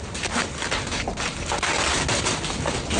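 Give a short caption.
Foam packing sheets and plastic wrap being cut with a utility knife, torn off and crumpled away from steel dolly parts, in irregular rustling bursts with a few sharp clicks and knocks of metal parts being handled.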